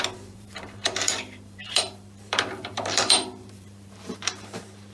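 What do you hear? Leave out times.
Steel spacer collars and support bushing on a Schaublin SV52 horizontal milling arbor clinking and knocking as they are slid off and rearranged by hand, in scattered clusters of sharp metal clicks over a steady low hum.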